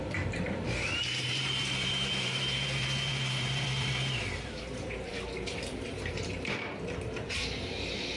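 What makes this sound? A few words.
hand dryer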